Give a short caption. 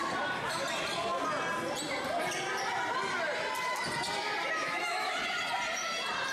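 Basketball game play in a gymnasium: the ball bouncing on the hardwood floor amid shouts and voices of players and spectators, echoing in the hall.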